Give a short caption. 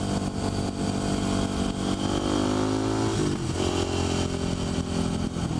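Motorcycle engine running steadily under way, with wind noise.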